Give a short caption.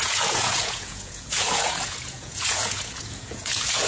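Bucket of pool-winterizing chemical mixed with water being poured into the pool, splashing and sloshing on the surface in uneven surges.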